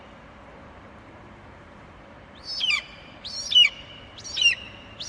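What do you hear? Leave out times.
Bald eagle calling: thin, high-pitched piping notes, each falling in pitch, given in runs of two to six with pauses between, over a faint steady background hum.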